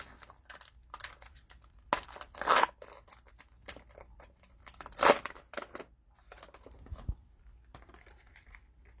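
Cellophane trading-card pack wrapper crinkling and tearing in short, irregular bursts as a pack is opened, loudest about two to three seconds in and again about five seconds in.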